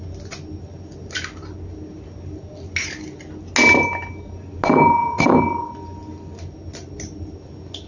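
Eggs knocked against the rim of a mixing bowl to crack them: a few sharp clinks with a brief ringing tone. The loudest two come close together about four and a half seconds in.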